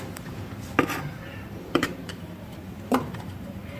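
Three light clicks about a second apart as a WD-40 spray can is handled, with faint background noise between them.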